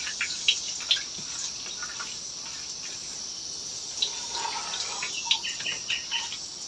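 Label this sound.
cricket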